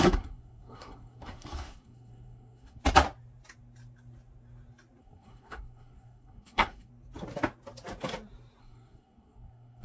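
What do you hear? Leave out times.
Toys and household clutter knocking and clattering as they are picked up off the floor and dropped into a clear plastic storage bin, with rustling in between. The knocks come at irregular intervals.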